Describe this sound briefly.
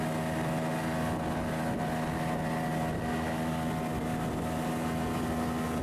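Motorboat engine running steadily under way, with a rush of wind and water over it.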